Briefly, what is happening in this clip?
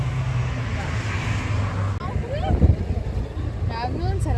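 Car engine idling steadily.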